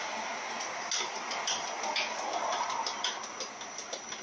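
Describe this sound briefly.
A spanner being worked on the steel level plug of a Toyota transfer case.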